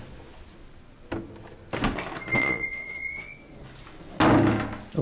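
A small fridge door and then a wooden bathroom door being opened, with a few knocks and clicks. A high squeak lasting about a second and a half comes midway, and a loud brief rushing scrape comes near the end.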